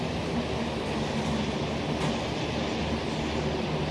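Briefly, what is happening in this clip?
A steady mechanical drone running throughout, with a few low humming tones that drift slowly up and down in pitch.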